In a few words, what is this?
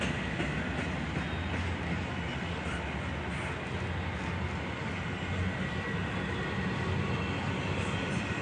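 freight train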